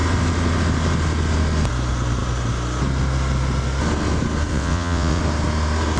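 BMW R1200GS flat-twin boxer engine running at road speed, heard from the rider's seat with wind rushing over the microphone. Its note shifts in pitch a few times, about two seconds in and again around four and six seconds in.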